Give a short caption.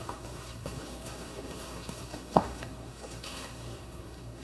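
Wooden spoon stirring thick banana bread batter in a glass mixing bowl.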